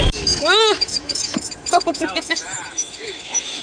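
Wind buffeting the microphone on a fast open-air ride vehicle, cut off suddenly a moment in. It is followed by a short rising-and-falling vocal exclamation, then scattered clicks and rattles with faint voice sounds.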